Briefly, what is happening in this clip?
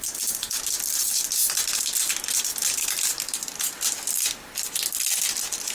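A trading-card pack's wrapper being torn open and crinkled in the hands: a dense run of sharp crackles and rips.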